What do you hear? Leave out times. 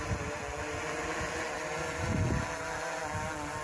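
Quadcopter's electric motors and propellers buzzing in flight, their pitch drifting up and down as the flight controller adjusts motor speed while the drone flies itself back to launch in RTL mode.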